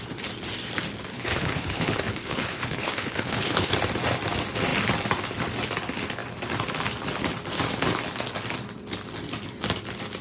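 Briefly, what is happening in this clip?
Plastic packaging of a diamond painting kit crinkling and crackling as it is handled.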